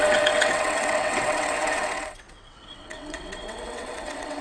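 Small metal lathe running, with a twist drill boring into a spinning copper billet: a steady motor and gear whine with a light ticking. It cuts off abruptly a little over two seconds in and returns fainter.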